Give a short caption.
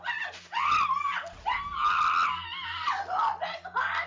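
A person screaming in a string of long, high-pitched cries with short breaks between them, over a steady low hum.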